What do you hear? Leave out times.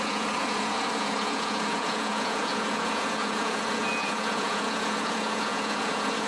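Watarase Keikoku Railway WKT-500 series diesel railcar idling while standing, a steady engine sound with a constant low hum.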